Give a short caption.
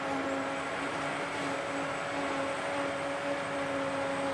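Steady machine hum with several held tones that waver slightly in pitch a few times.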